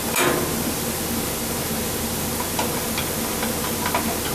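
A sharp metal click about half a second in, then a scatter of faint light ticks, from a hand screwdriver, screws and lock washers as the bandsaw's switch box is screwed onto the riser block.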